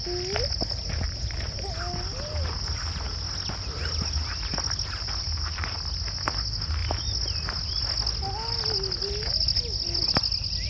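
A continuous high-pitched chorus of insects trilling without a break, with faint clicks and a low rumble.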